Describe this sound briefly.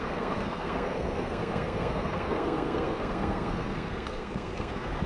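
Wind rushing over an action camera's microphone as an electric mountain bike rolls fast down a dirt and gravel trail.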